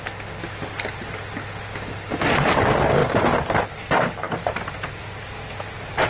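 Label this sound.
cardboard boxes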